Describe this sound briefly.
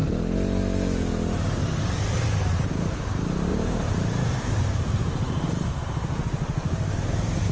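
Motorcycle engine running on the move, its note rising and falling with the throttle, under a heavy rush of wind on the microphone.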